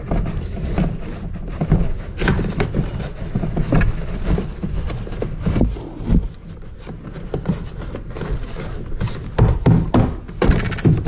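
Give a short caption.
Irregular dull thunks and rubbing as a rubber edge seal is pressed by hand back onto the plastic rim of a jet ski's storage compartment opening.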